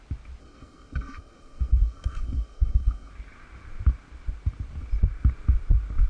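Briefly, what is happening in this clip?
Irregular low thumps and knocks from a helmet-mounted camera jolting as a youth 90cc ATV rides a rough wooded trail, with a faint steady hum underneath.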